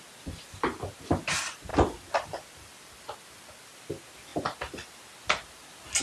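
Young kittens scampering and pouncing around their play furniture: a string of irregular thumps and knocks, the loudest a little past one and a half seconds in.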